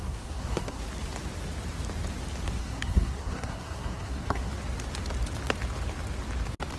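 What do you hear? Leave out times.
Steady rain falling on leaves and a wooden boardwalk, with scattered louder drops landing close by.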